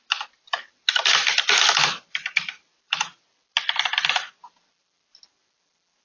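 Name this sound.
computer keyboard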